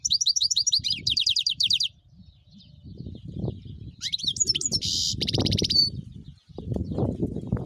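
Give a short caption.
European goldfinch singing.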